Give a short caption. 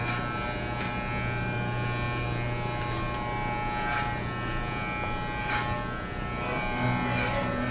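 Corded electric hair clippers, fitted with a number 8 guard, buzzing steadily as they cut hair.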